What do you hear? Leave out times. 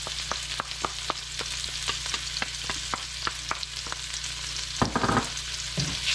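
Chopped garlic sizzling and crackling in hot oil in a wok, a steady hiss full of fast pops.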